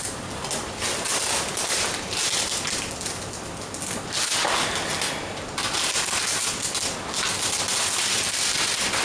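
Hands smoothing and pressing a plastic-covered diamond painting canvas flat on a table: uneven rustling and crinkling with short pauses between.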